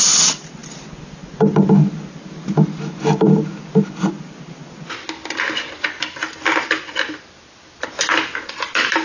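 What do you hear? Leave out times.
Hissing spray, first as many short quick bursts.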